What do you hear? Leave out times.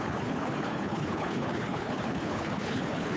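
Muddy floodwater pouring over a road edge and cascading down a concrete wall into a ditch, a loud steady rush.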